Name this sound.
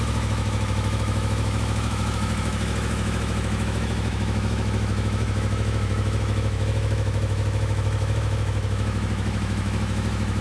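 motorcycle engine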